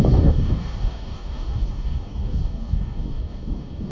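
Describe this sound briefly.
Wind buffeting the microphone on an exposed hilltop: a loud, gusty rumble that swells and eases throughout.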